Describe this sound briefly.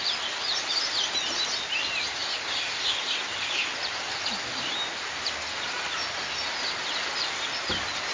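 Steady hiss of falling rain.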